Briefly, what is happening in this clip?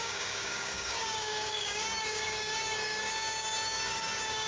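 Small hand-held rotary grinder with a cut-off disc cutting through a motorcycle engine's steel cam chain.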